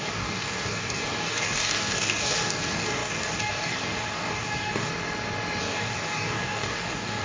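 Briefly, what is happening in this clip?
Water sounds at a swimming pool under a steady hum.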